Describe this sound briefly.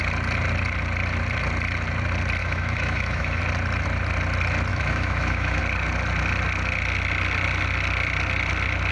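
Motorboat engine running steadily under way, a loud, even low drone, with the rush of water from the wake.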